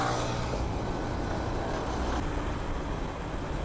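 Motorcycle on the move: its engine running under a loud, steady rush of wind on the helmet-mounted camera's microphone.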